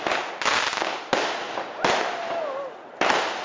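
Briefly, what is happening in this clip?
Aerial fireworks display.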